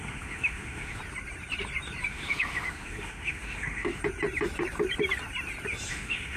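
A flock of ten-day-old broiler chicks peeping and chirping continuously. About three and a half seconds in comes a quick run of about eight louder, sharper sounds.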